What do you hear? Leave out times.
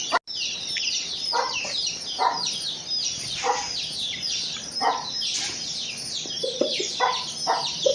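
Chickens clucking in short, repeated calls over a constant layer of high chirping.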